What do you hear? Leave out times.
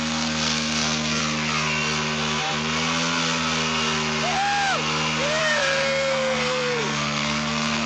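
150cc scooter engine held at high revs while the rear tyre spins in a burnout, running steadily with small dips and rises in pitch.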